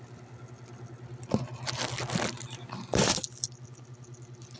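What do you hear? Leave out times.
A metal fork stirring and turning pieces of fish in a vinegar marinade in a plastic basin: soft wet sloshing and squelching, with occasional sharp clicks of the fork against the basin.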